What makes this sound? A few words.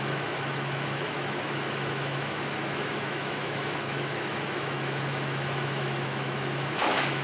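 vehicle engine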